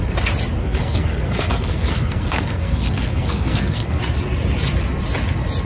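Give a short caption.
Footsteps of someone walking on a harbour walkway, heard as scattered light clicks over a steady low rumble.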